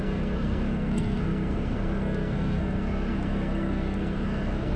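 Quad's engine running steadily at speed along a dirt trail, holding an even pitch with no revving up or down.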